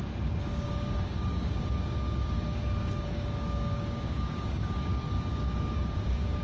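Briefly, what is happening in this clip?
Steady cabin noise inside an Embraer E-Jet airliner on approach with its flaps extended: a dense low rumble of engines and airflow, with a steady whine from the engines.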